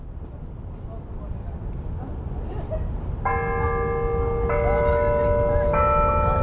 Muhlenberg College, West Chew Street, Allentown, PA, USA - Haas Bell Tower Outside of Egner Chapel
The 10AM bells ring from the Haas building. They can be heard outside the Egner Memorial Chapel during finals week at Muhlenberg College.
10 December 2014, 09:59